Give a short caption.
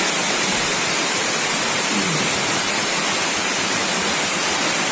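Waterfall: water pouring steadily over rock ledges, an even, unbroken rushing noise.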